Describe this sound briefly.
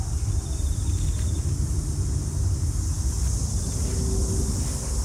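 Outdoor ambience of steady high-pitched insect chirring over a low traffic rumble.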